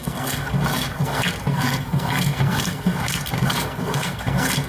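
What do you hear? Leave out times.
Whirlpool WLA8444 belt-drive top-load washer filling, with water pouring into the tub.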